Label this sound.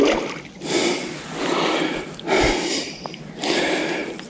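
breathing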